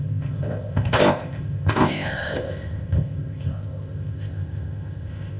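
A steady low hum throughout, with a single sharp knock about a second in.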